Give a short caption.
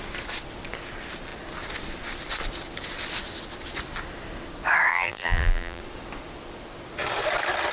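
Sewing machine running steadily at speed, stitching free-motion quilting.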